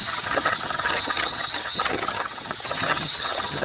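Cordless drill running a 13/16-inch carbide-tipped ship auger bit down into soil: steady motor whine with a fast, gritty rattle as the auger churns up dirt.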